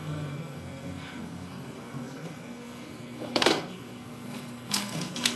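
Light handling sounds of painting tools on a work table: a sharp knock at the start, a short scrape about three and a half seconds in, and a few light clicks near the end, over a faint low hum.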